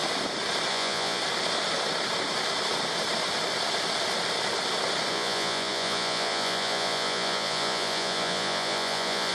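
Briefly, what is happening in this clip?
B-17 Flying Fortress's Wright R-1820 Cyclone radial engines running at idle, a loud, steady, even sound.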